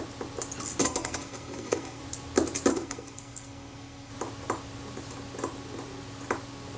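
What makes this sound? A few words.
shutter mechanism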